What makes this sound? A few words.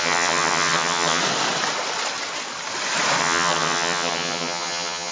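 rushing noise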